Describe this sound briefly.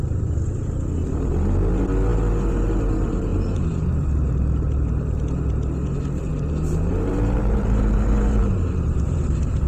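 Yamaha Aerox 155 scooter's single-cylinder engine and CVT running in slow traffic.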